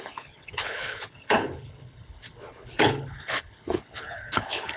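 Steady high-pitched insect buzz, like crickets, with a few irregular footsteps on the stone paving, the loudest about a second and a half and two and a half seconds in.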